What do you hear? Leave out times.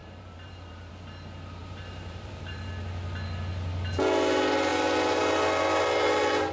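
Diesel-electric locomotives of a freight train passing close by, their engines rumbling with a high whine above.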